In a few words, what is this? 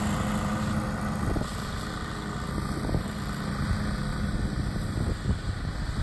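lawn mower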